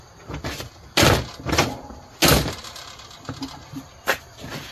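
Plastic clunks and knocks from a Cub Cadet bagger's hard plastic cover being worked onto its hinge and frame: a sharp click at the start, two loud thunks about a second and a half apart, and a few lighter taps.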